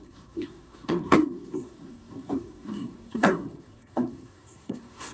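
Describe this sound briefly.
Irregular knocks, clinks and scrapes of metal parts and hand tools, some sharp and loud, as a starter motor is fitted and bolted onto a 1964 VW bus engine.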